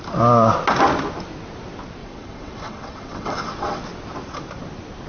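A man's short mumble, then a single sharp click about half a second in, followed by faint rustling of hands working among wiring and cable ties.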